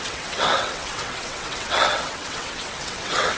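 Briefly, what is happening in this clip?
Steady rain falling.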